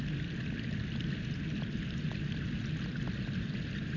Kuldiga, waterfall through hydrophone
Early morning, the best time to visit the place! hydrophones in Venta's waterfall